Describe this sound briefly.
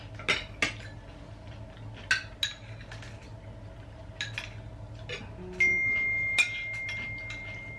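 Spoons and forks clinking and scraping on ceramic plates and bowls in a string of short, irregular clinks.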